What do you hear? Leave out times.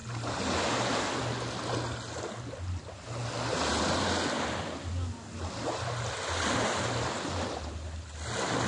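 Small waves breaking gently and washing up a sandy, pebbly shore.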